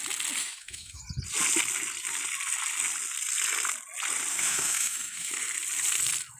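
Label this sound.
pouring water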